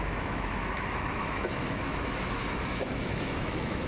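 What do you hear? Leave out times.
Yellow diesel track-maintenance rail vehicle with a crane passing along the tracks, its wheels on the rails making a steady noise.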